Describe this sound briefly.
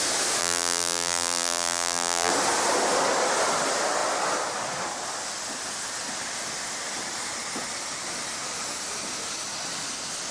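Steam locomotive and its coaches passing along a station platform.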